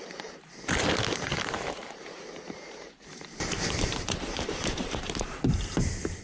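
A plastic packet crinkling as grated cheese is tipped into a steel saucepan. Then a glass lid is set on the pan and shifted, clicking and knocking twice against the rim near the end.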